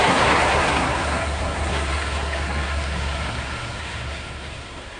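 Sea water washing against rocks in a narrow inlet, with a low steady hum underneath. It all fades out gradually.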